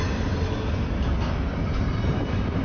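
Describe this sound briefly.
Empty intermodal well cars of a Norfolk Southern freight train rolling past, a steady rumble of steel wheels on the rails.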